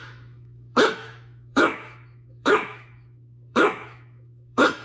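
Chihuahua barking: six short, sharp barks spaced about a second apart.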